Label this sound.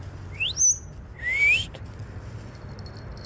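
parrot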